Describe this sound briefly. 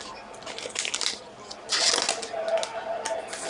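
Trading cards being handled and flipped through by hand: faint rustling with a few short clicks and crinkles.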